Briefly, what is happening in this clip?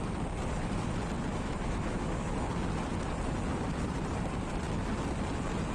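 Passenger train running along the track at speed: a steady, loud rush of wheels on rails and air noise, heard close to the open side of the coach.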